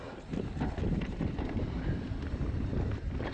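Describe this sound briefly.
Wind buffeting the microphone of a chest-mounted action camera while a mountain bike rolls over a dirt singletrack, with constant tyre noise and frequent knocks and rattles from the bike over bumps.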